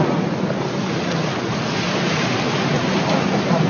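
Steady wash of water against shoreline rocks, an even hiss with no distinct knocks.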